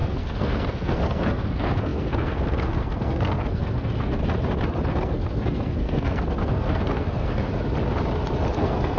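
Wind buffeting the microphone over the steady rumble of a moving train. About six and a half seconds in, a faint pitched tone with several notes comes in for a few seconds.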